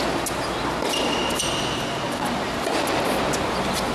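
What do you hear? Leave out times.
Tennis rally on a hard court.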